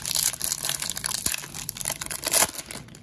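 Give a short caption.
Trading-card pack wrapper crinkling and tearing as a pack is ripped open by hand.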